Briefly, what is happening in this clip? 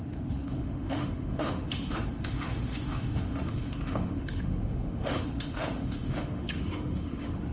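A monkey biting and chewing crunchy food, with irregular crunches and small clicks.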